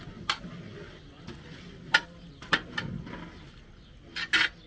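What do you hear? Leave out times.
Irregular clatter of cooking pots and utensils: a dozen or so sharp knocks and clinks, some with a brief ring, over a low background murmur.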